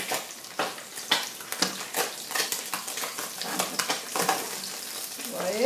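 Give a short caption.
Sea bass pieces sizzling in olive oil in a nonstick frying pan.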